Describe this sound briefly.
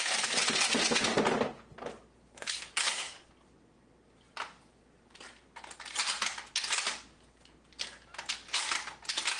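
Dummy shotgun shells clacking as they are pulled from belt-mounted shell carriers and pushed into a shotgun's loading port during reload practice: scattered clicks.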